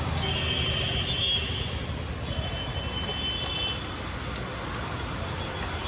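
Yamaha motorcycle engine idling with a steady low rumble while the bike is being parked. A thin high tone sounds twice in the first half.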